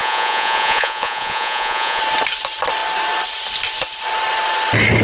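Light clicks and clinks of eggshell and bowl while eggs are separated by hand, whites from yolks: a scattering of single sharp taps, several in quick succession near the middle.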